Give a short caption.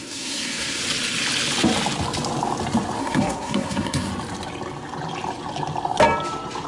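Boiled potatoes and their cooking water poured from a pot into a plastic colander in a stainless steel sink.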